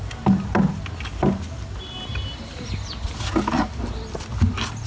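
A few sharp knocks and taps, the two loudest within the first second and a half and softer ones later, over a low steady hum.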